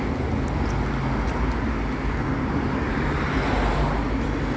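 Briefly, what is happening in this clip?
Street traffic.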